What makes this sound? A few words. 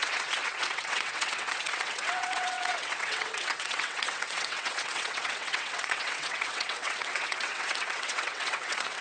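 applause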